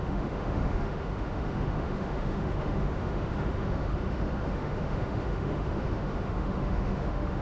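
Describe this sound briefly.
Car cruising at a steady speed on an open road: a constant engine drone with tyre and wind noise, heard from inside the cabin.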